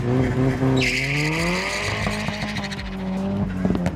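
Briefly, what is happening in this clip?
A street car launching on a drag strip: the engine runs at steady revs.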